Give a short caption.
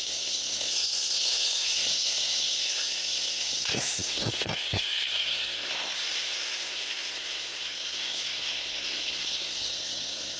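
Butter sizzling in a hot pan.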